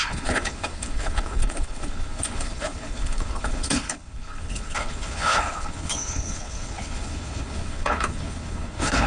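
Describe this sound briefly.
Irregular metallic clicking, clinking and knocking of a socket wrench and hand tools on the bolts of a car exhaust, with the exhaust pipes knocking as they are worked loose. The clicks are dense for much of the time.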